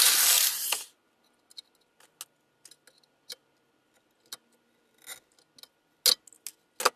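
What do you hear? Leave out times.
Sheet metal from an old tool box being handled and clamped in a cast-iron bench vise: scattered sharp metallic clicks and taps.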